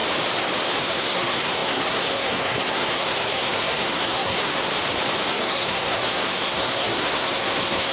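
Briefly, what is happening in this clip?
Steady rush of water, an even roar with no breaks.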